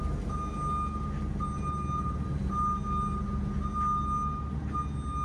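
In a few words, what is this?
reversing alarm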